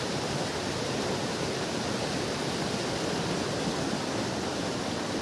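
Small waterfall cascading over rocks into a mountain stream: a steady, unbroken rush of water, heard close to the falling water.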